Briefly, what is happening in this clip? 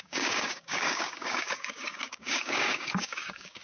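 Woven plastic pig-feed sacks crinkling and rustling in irregular bursts as hands open one and dig into the feed.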